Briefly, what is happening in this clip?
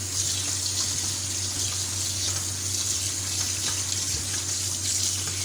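Cold tap water running into a metal colander of boiled penne in a stainless steel sink, with hands turning the pasta under the stream.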